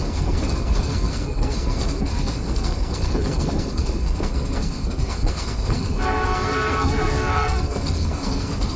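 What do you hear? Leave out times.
Passenger train running, heard from the side of a moving coach: a steady rumble of wheels on rail with wind noise.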